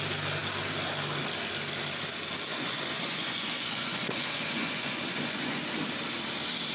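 Z scale GP9 model locomotive running along its track with coal hopper cars: a faint, steady hiss, with one sharp click about halfway through.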